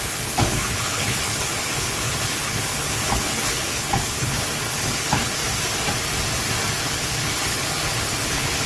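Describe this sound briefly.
Button mushrooms sizzling in butter in a stainless steel frying pan as they brown, stirred with a wooden spoon that now and then knocks lightly on the pan.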